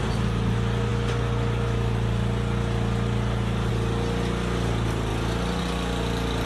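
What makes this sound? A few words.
lawn mower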